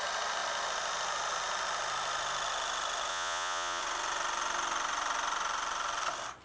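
Cordless pipe expander running steadily for about seven seconds, its motor driving the expander head to widen the end of a composite pipe so it will take a fitting. It starts just after the beginning and stops about a second before the end.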